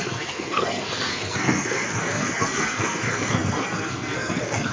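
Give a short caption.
People splashing and wading in a rock pool: water splashing and churning steadily.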